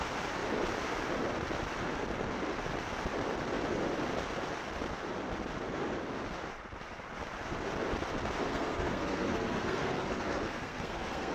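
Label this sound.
wind noise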